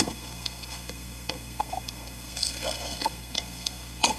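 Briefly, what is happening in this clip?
Liquid poured from a plastic measuring cup into an empty plastic bottle, in two short spells. Light clicks and knocks of plastic bottles and the cup being handled and set down come between the pours.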